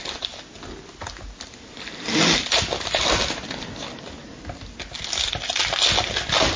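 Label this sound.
foil wrapper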